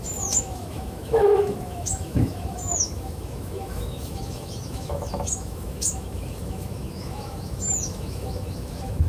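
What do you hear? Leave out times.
Small birds chirping off and on.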